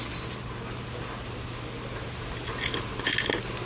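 Cumin seeds poured into hot oil in a stainless steel pan, with a brief sizzle as they land. About three seconds in comes a quick cluster of small crackles as the seeds begin to fry.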